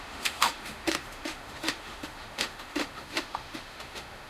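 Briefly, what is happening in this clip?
Close-miked mouth sounds of someone chewing food.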